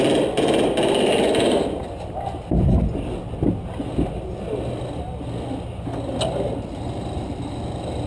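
Airsoft gun firing loud rapid full-auto bursts that stop about one and a half seconds in, then a sharp thump about two and a half seconds in and a few lighter knocks.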